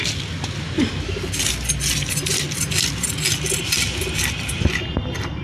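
Fish scales being scraped off against the curved iron blade of a floor-mounted boti knife: a quick run of short, scratchy, clinking strokes, with a few sharper clicks near the end.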